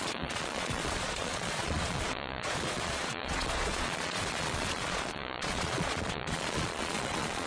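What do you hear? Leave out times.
Heavy rain pouring onto a flooded street with floodwater running across it, a steady hiss.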